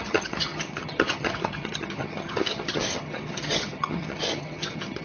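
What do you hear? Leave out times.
Close-up eating sounds: chewing, slurping noodles and chopsticks clicking against porcelain bowls, heard as an irregular run of short clicks and smacks.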